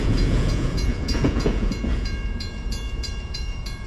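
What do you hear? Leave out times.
Stainless-steel VIA Rail passenger cars rolling across a steel girder bridge: a steady noise of wheels on rails.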